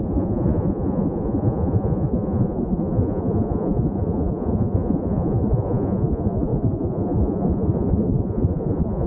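Steady low rumbling noise, even and unbroken, with no distinct events.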